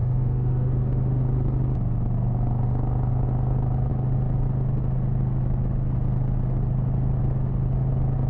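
Motorcycle engine running steadily at cruising speed along a winding road, its even low note mixed with wind and road noise.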